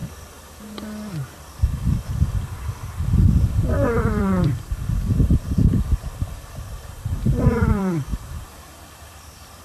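Male lion roaring as a contact call to his pride: a bout of deep pulsing grunts with two long roars that fall in pitch, about three and a half and seven and a half seconds in.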